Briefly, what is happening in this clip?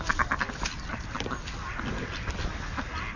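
Ducks calling.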